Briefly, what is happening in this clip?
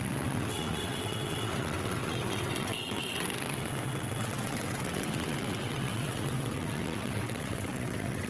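Many motorcycles riding past one after another at low speed, their engines running in a dense, steady mix.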